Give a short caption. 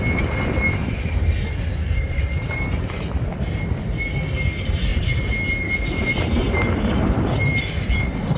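Clustered honeybee swarm humming steadily, mixed with wind rumbling on the microphone.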